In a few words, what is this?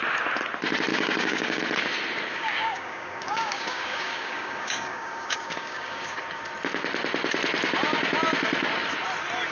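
gunfire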